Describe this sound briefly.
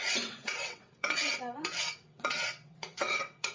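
A spoon scraping and knocking inside a metal pressure cooker as cooked dal is scooped out.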